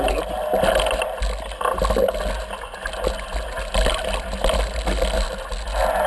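Footsteps on a dirt and stone trail and the scattered knocks and rattles of a mountain bike being pushed uphill, with rustling and rumble from the camera being carried along.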